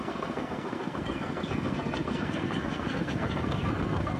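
Kubota RT155 single-cylinder diesel engine of a two-wheel walking tractor running under load as its cage wheels work through a flooded rice paddy, a fast, even chugging that grows a little louder from about two seconds in.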